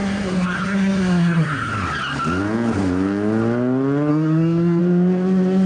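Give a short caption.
Rally car braking into a hairpin, its engine note falling steeply while the tyres squeal and skid.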